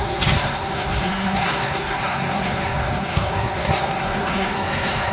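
DJI Mavic Pro quadcopter drone flying low, its propellers giving a steady buzzing hum of several fixed pitches.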